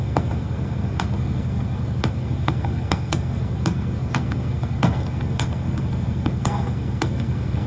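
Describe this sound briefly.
Paper piercer punching holes one after another through cardstock under a plastic piercing guide into a piercing mat.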